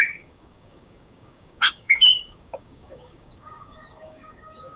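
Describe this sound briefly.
Sooty-headed bulbul (kutilang) calling.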